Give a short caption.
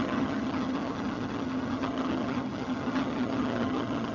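Drill press running, its twist bit boring a hole through a metal hitch-receiver bar clamped in a vise, a steady motor-and-cutting sound.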